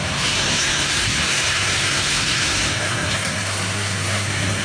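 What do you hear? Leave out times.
Vibratory bowl feeders of a counting packing machine running: a steady low electric hum with small hardware parts (screws, wooden dowels, rubber sleeves) rattling and clinking along the stainless steel bowl tracks.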